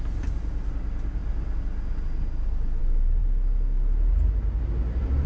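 Cab interior of a Scania S500 truck on the move: a steady low rumble from its diesel engine and the road, growing louder about halfway through.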